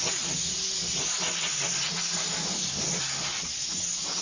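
Compressed air hissing steadily from a hose-fed tyre-inflator gun with a pressure gauge, blown into a tractor cab's roof lining, with a steady low hum underneath.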